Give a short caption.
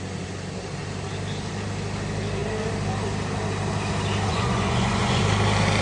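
Pickup truck driving past on a dirt road.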